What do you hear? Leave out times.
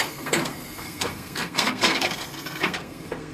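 JCB backhoe loader's diesel engine running under load as the backhoe digs and swings, with repeated clanks and knocks from the bucket and boom and soil thudding into a trailer.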